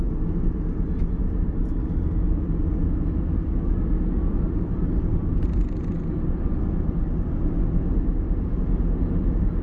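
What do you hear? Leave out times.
Car's engine and tyre and road noise heard from inside the cabin while driving, steady and unbroken.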